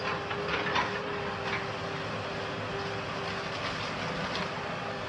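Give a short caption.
Hyundai 180LC-3 hydraulic excavator running steadily with a continuous hydraulic whine while its bucket breaks up and loads wooden house demolition debris.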